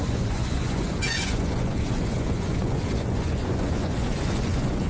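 Steady road and wind noise of a vehicle moving along a highway, heavy in the low range, with a short high-pitched tone about a second in.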